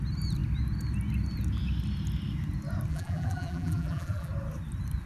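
A rooster crows once, starting about two and a half seconds in and lasting roughly two seconds, over small birds chirping and a steady low rumble.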